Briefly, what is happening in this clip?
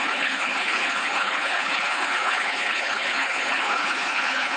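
Simulated Daimler-Benz aircraft engine sound from a Mr. RCSound V4 sound module, played loud through two 3-inch Aero Sounds speakers in a model A-1 Skyraider, running steadily.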